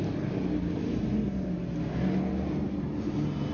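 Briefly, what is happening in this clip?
Engine of an off-road racing Jeep Grand Cherokee ZJ revving under load, its pitch rising and falling as it drives the dirt course.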